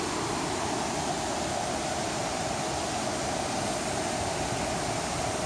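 Düden Waterfall's cascades and the fast river below them rushing in a steady, unbroken noise, the water running at high flow.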